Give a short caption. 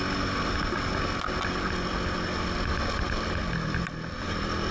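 Small 150 cc motorcycle engine pulling uphill in third gear, its pitch rising and falling several times as the throttle opens and closes. Steady wind rush on the microphone and scattered short knocks run throughout.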